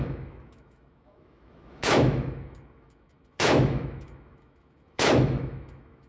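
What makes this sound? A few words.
rifle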